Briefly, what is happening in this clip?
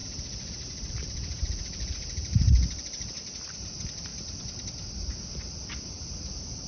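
Steady high-pitched insect chorus in summer, an even hiss with no breaks.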